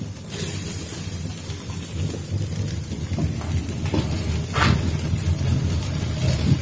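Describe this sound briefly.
Meat roasting at an asado, sizzling steadily.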